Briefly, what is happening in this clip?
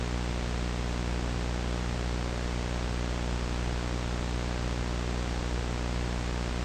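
Steady television static: an even hiss over a low, buzzing electrical hum, unchanging throughout.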